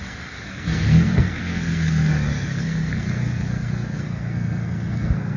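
Low engine drone that comes in about half a second in and then holds steadily, with a brief knock just after it begins.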